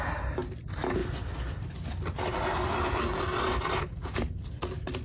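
Small fixed-blade knife slicing through corrugated cardboard: a dry rasping scrape with a few sharp clicks, beginning about a second in after a tap of cardboard being set down.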